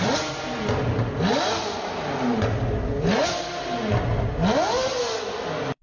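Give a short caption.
Ferrari 458 Speciale's naturally aspirated 4.5-litre V8 through an Fi Exhaust valvetronic catback with catless downpipes. It is first revved in place in about five sharp blips.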